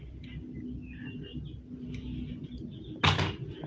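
A quiet room, then about three seconds in a short, loud rustling scrape as the cardboard box of dates and the camera are handled.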